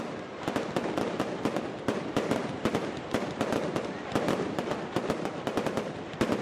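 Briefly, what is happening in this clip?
Fireworks display.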